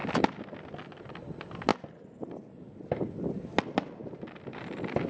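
Aerial firework shells bursting: a string of sharp bangs at uneven intervals, several close together, over a low background rumble.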